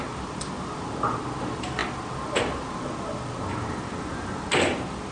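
Outdoor cricket-ground ambience with scattered light clicks and knocks, and one sharper, louder knock about four seconds in.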